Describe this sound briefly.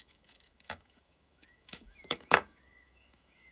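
Small sharp clicks and ticks of copper wire being worked with nylon-jaw pliers and fingers.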